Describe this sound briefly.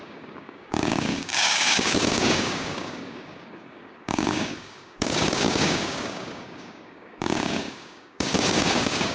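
A 99-shot, 1.2-inch-bore firework cake (YT 4105, 1.3G) firing.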